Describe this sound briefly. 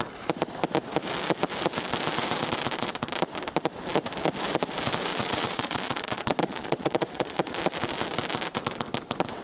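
Gladiator 100-shot firework cake firing: a rapid, dense string of launches and bursts.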